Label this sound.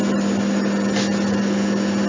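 hum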